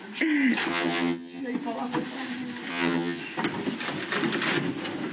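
Indistinct, overlapping voices of several people talking, with a few knocks from handling.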